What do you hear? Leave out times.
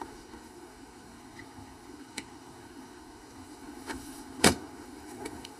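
Scattered faint clicks and taps of short steel wire pieces and small hand tools (pliers, a utility knife) handled on a cutting mat.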